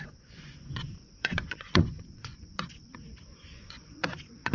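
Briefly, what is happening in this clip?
Metal spoon clicking and scraping against a ceramic plate during eating.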